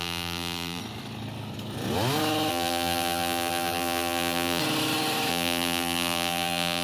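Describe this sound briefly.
Small gas engine of a handheld hedge trimmer running steadily at cutting speed.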